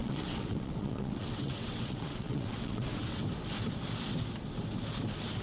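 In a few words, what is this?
wind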